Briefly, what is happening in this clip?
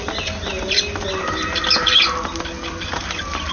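A flock of budgerigars chattering with many short chirps and warbles while they feed on seed.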